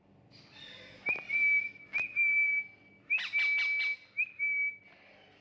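Four high, steady whistled notes, all at the same pitch. Each is held about half a second to a second and starts with a short upward flick. Sharp clicks come with the first two, and a few quick chirps fall around the third.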